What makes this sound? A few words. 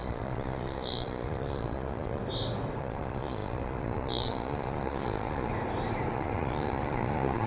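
bird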